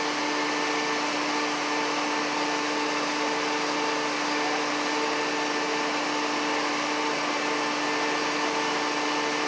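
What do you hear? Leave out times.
A motor running steadily, humming with a couple of steady tones.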